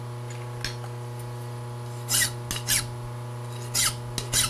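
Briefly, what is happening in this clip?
Hand file scraping along the edges of a small machined metal part to deburr it, in short runs of quick strokes with pauses between, over a steady low hum.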